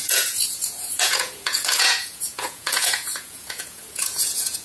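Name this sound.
plastic toy pieces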